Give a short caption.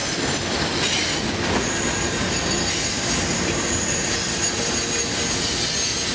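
A freight train of tank cars and covered hoppers rolls past at close range, a steady rumble and clatter of steel wheels on rail. Thin, high wheel squeals come and go over it.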